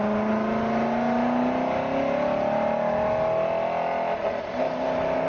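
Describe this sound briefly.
Race car engine pulling away.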